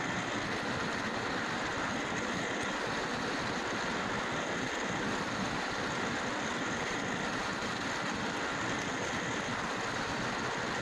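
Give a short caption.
Metal lathe running as it turns a small round metal part.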